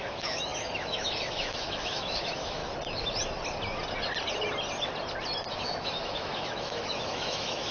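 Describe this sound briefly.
Outdoor bird chorus: many birds chirping and calling at once over a steady background haze.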